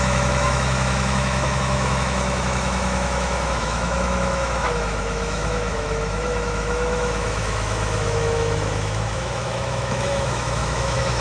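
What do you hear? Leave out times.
Barge-mounted excavator's diesel engine running steadily, its note shifting now and then as the arm and bucket work.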